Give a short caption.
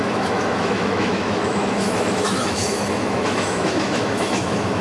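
Moving passenger train heard from inside a carriage.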